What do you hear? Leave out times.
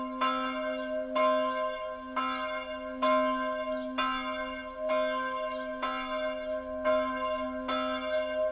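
A large bell tolling, struck again and again in a steady, even rhythm, its ring sustaining between strikes.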